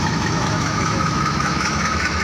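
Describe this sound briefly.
Diesel locomotive and its passenger coaches rolling past close by: the locomotive's engine rumble gives way to the steady rattle of coach wheels on the rails.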